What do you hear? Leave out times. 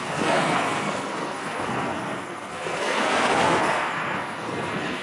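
Sea waves breaking and washing ashore.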